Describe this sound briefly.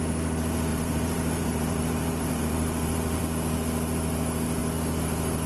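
Fishing boat's engine running steadily, an even low hum that never changes.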